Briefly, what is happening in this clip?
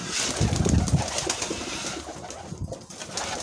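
Domestic pigeons cooing, first in a quick run of short rising-and-falling coos and later in slower, separate coos.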